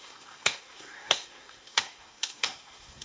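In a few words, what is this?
axe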